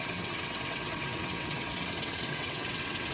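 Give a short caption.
Hardinge DV-59 lathe running steadily while a drill bores a long hole in grade 5 titanium under flowing coolant, with a thin steady whine over an even machine hum.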